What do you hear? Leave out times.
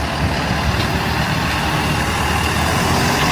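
Street traffic with a heavy vehicle's engine running, over a steady wash of road noise that grows slowly louder.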